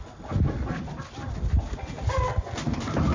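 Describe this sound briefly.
Freshly beheaded chickens flopping on the grass, their wings beating and thumping against the ground in irregular bursts: the reflex thrashing after the head is pulled off.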